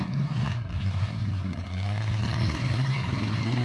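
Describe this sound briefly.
Engines of several demolition-derby compact cars revving, each pitch rising and falling over and over as the cars accelerate and back off, overlapping one another.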